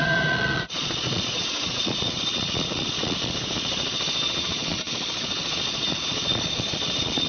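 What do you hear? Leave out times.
Helicopter turbine and rotor heard from inside the cabin.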